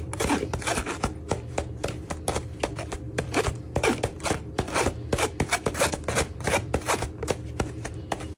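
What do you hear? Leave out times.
A metal spoon working icing sugar through a wire-mesh sieve, with a quick, uneven run of scraping and tapping strokes.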